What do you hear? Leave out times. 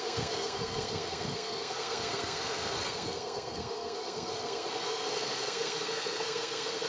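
Drive motors and full-metal tracks of a 1/16 scale RC Tiger I tank running with the tank lifted on a stand, the tracks turning freely.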